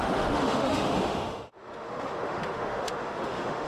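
Steady wash of a fast, shallow mountain creek running over rocks. It drops out abruptly about one and a half seconds in, then comes back quieter, with a few faint clicks.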